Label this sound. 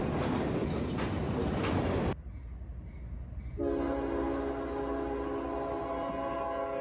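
freight train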